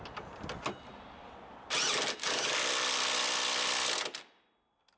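Corded electric impact wrench running up the top mounting bolt of a new rear shock absorber on a Vauxhall Astra H, in a short burst and then a longer run of about two seconds that stops abruptly. A few light clicks come first as the socket and extension are fitted onto the bolt.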